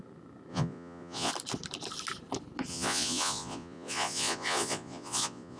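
Trading cards and their packaging being handled: a quick, faint run of clicks and rustles of card stock, starting about a second in and stopping shortly before the end.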